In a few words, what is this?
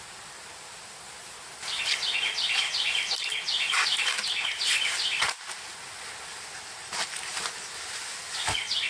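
wooden poles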